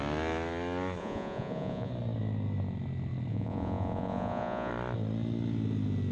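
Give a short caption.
Daytona 190cc single-cylinder four-stroke pitbike engine heard from on board, running hard. Its pitch rises and falls back again and again as the bike accelerates down short straights and slows for corners.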